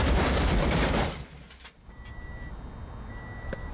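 A loud noisy car crash that dies away about one and a half seconds in. Then a car's warning chime beeps steadily about once a second, with a few faint clicks.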